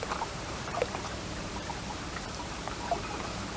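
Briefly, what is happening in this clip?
Sea-Doo personal watercraft engine running quietly with a steady low hum, with a few faint short water sounds over it.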